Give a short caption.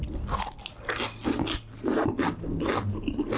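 A person eating close to the microphone: continuous wet chewing and crunchy bites.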